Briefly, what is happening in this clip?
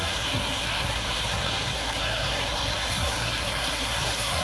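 Diesel farm tractor engines running steadily under load as they drag levelling blades through loose soil, a continuous low rumble.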